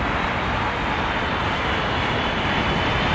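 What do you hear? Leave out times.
Airbus A330 jet engines on final approach: a steady rush with a faint whine that slowly falls in pitch, growing louder as the airliner comes nearer.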